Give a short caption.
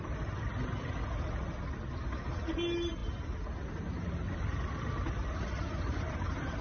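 Traffic noise heard from a motorcycle moving through congested traffic, with a heavy low rumble of wind and engine on the microphone.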